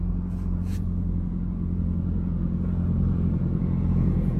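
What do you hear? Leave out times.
A miniature railway's diesel-outline locomotive runs past with its engine humming steadily, along with the rumble of its wheels on the rails.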